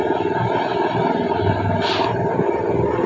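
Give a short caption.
Portable drum concrete mixer running.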